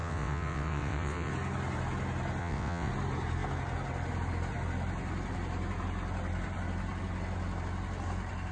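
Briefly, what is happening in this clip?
Diesel engine of a small Komatsu D20P crawler bulldozer running steadily.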